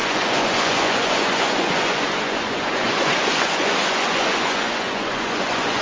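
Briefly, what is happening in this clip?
Ocean surf washing onto a coral-sand beach.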